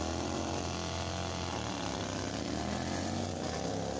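Two racing lawn tractors launching off the start line side by side and accelerating away down the track, their engines running hard and steady.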